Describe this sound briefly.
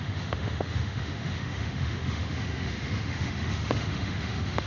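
Freight train rolling past: tank cars and autoracks clattering on the rails over a steady low rumble.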